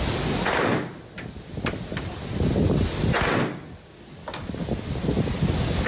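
Three gunshots about two and a half seconds apart, each with a short echoing tail, with fainter cracks of other shots between them.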